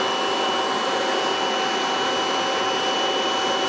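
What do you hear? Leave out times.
Vacuum cleaner running steadily with a high whine.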